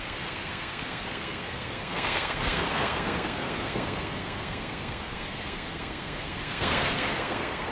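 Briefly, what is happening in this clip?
Heavy rain falling steadily as a dense hiss.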